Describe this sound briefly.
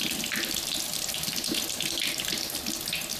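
A few sharp clicks and knocks.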